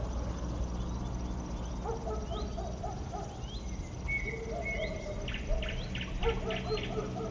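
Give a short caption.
Outdoor night ambience of insects and birds: a steady high insect trill.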